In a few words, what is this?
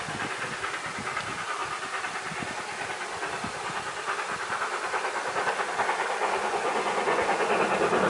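steam locomotive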